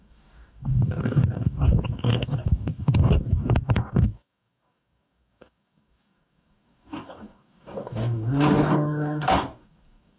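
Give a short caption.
A tyre and alloy wheel handled on a tile floor: scattered knocks.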